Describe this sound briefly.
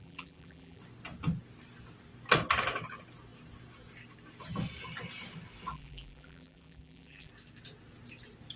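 Scattered small clicks, taps and scrapes of a screwdriver and wiring being worked into a wall-mounted electrical box, with a few louder knocks.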